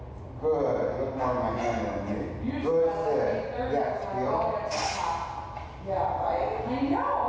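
A person talking in a large room, with a brief hiss about four and a half seconds in.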